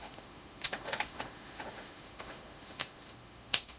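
Sticker sheets and paper being handled: several short, sharp crackly clicks, spaced a second or so apart.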